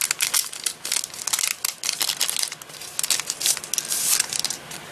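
Foil wrapper of a Yu-Gi-Oh! booster pack crinkling and crackling as it is torn open by hand, in a dense run of sharp crackles that eases off after about three seconds.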